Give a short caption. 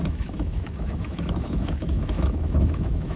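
Kayak paddling on the water.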